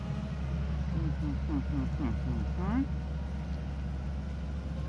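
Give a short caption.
Hyundai excavator's diesel engine running with a steady low rumble as the machine moves slowly past.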